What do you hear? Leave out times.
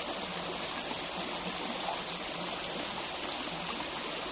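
Small shallow stream flowing and trickling steadily over rock.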